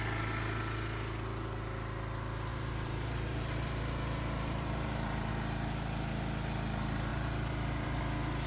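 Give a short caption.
Ford LGT165 garden tractor's 16-horsepower Kohler engine running steadily.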